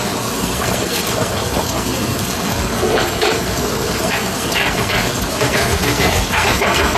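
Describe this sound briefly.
Pot of okra stew cooking on a stovetop burner set to highest: a steady hiss.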